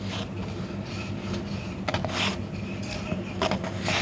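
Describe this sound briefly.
Wooden rolling pin rolling out naan dough on a floured board: soft, irregular rubbing and scraping strokes with a few light clicks, over a faint steady hum.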